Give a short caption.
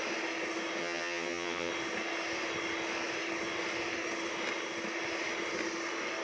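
Electric hand mixer running steadily, its beaters whisking a cream cheese and milk cheesecake filling in a plastic tub.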